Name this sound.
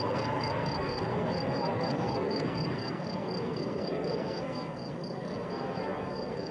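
jet airliner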